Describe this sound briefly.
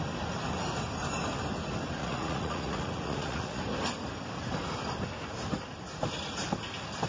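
Freight train's tank cars rolling past: a steady rumble of steel wheels on the rails, with scattered clicks and clanks.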